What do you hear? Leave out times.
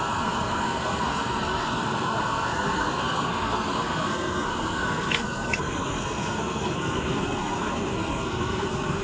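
Steady jet airliner noise on the apron, a constant roar with no pauses.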